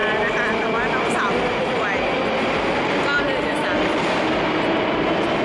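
Metro train in an underground station: a loud, steady rumble with a steady hum, echoing off the station walls.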